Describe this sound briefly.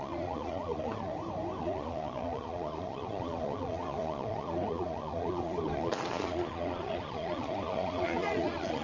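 Vehicle siren wailing, its pitch sweeping up and down.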